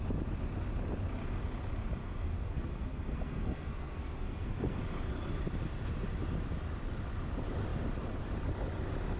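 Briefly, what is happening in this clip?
A car driving in city traffic: a steady low rumble of engine and road noise.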